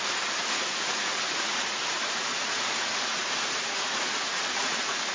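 Steady rushing splash of water pouring from a swimming pool's artificial waterfall.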